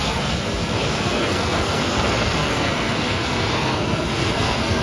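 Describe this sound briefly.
Steady jet-aircraft noise on a wet airport apron as a Boeing 777 is pushed back by a tug.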